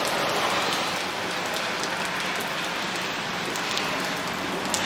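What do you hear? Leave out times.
Steady rain falling on wet pavement and puddles, an even hiss with scattered ticks of individual drops.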